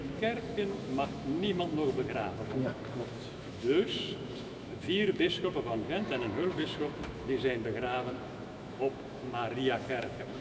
Sint-Baafsplein, Gent, Belgium - gids talk
the explanation of the gids about the graves in the cript of the Sint-Baafsplein cathedral
1 October 2018